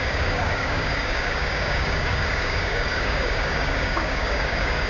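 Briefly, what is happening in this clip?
Steady, loud background din of a small restaurant: a constant low rumble and hiss with a few thin steady tones running through it, unbroken throughout.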